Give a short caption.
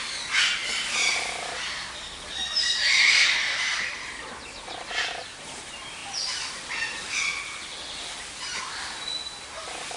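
Peafowl calling.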